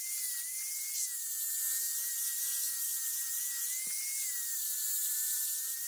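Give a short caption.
Angle grinder with an abrasive sanding pad running against a steel hammer head: a steady high whine over a hiss.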